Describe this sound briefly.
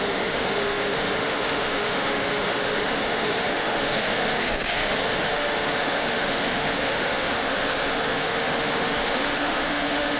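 Steady engine and road noise heard from inside a moving vehicle's cabin.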